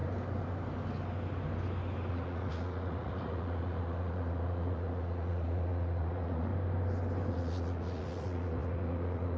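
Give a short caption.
Outdoor vehicle noise.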